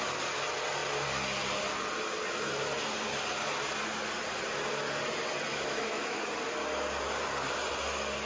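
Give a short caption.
Dyson Ball Total Clean (DC55) upright vacuum cleaner running continuously as it is pushed back and forth over carpet. Its drone swells and eases a little with the strokes.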